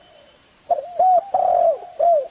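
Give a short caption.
Spotted dove cooing.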